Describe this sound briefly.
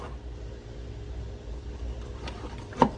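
Long kitchen knife slicing down through a rack of smoked pork spare ribs onto a wooden cutting board.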